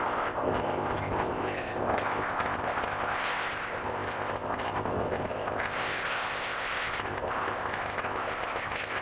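Steady rush of wind and tyre noise from a bicycle ridden at speed on asphalt, heard through a head-mounted Google Glass microphone.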